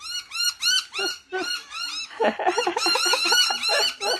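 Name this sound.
cat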